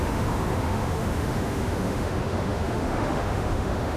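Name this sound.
wind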